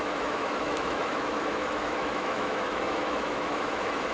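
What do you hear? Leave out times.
Steady engine and road noise of a car being driven, heard from inside the cabin.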